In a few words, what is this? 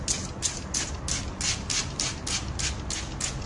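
spray bottle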